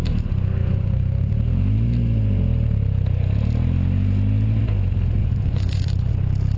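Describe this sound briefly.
Engine of an open-cockpit, Seven-style sports car, heard from the driver's seat. Its revs rise and fall several times as it is driven through a cone course.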